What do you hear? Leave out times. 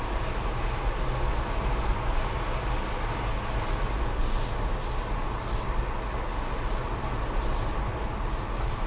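Car driving on a paved road, heard from inside the cabin through a dashcam: a steady low rumble of engine and tyre noise.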